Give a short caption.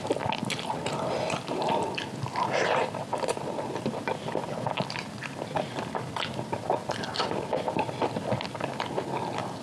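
Close-miked crunching and chewing of food eaten by hand.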